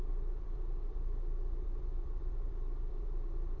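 Ford Bronco's engine idling, heard from inside the cabin as a steady low hum.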